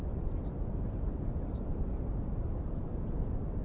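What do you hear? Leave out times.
Steady low rumbling noise, even and without tone or rhythm, with faint scattered crackles high up.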